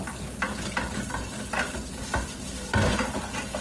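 Dish brush scrubbing a pan in a stainless steel sink under a running tap: a series of short scraping strokes, with one sharp knock about three seconds in.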